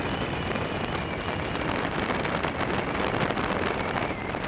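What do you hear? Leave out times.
Car driving, with steady road and wind noise that crackles on the microphone.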